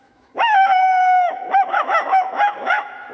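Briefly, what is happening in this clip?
A man imitating a dog: one short bark.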